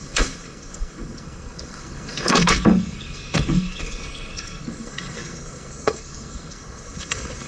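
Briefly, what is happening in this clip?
Knocks, thuds and scraping of gear being handled inside a small flat-bottom fishing boat. It starts with a few sharp knocks.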